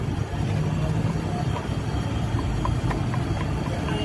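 Batata vadas deep-frying in a large kadhai of hot oil: a steady sizzle with scattered small pops and clicks. A low hum sits under it for about the first second.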